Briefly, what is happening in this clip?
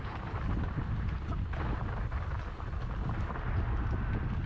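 Mountain bike riding fast down a rocky dirt singletrack: a steady low rumble of wind buffeting the camera microphone, with a dense rattle of clicks and knocks from the tyres and bike over stones and loose dirt.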